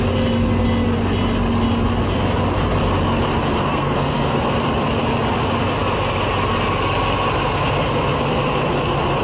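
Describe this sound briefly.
State Railway of Thailand diesel locomotive passing at close range at slow speed, its engine running, with the train rumbling steadily along the track.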